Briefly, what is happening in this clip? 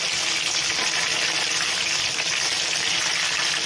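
Fish pieces frying in hot oil in a kadhai (Indian wok).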